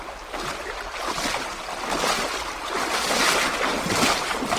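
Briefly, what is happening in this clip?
Shallow stream water rushing over stones.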